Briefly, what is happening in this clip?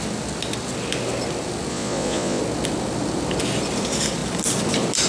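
Light clicks and taps from hands handling strips of 35mm film and tape, in two clusters.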